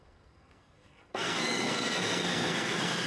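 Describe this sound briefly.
A single knock.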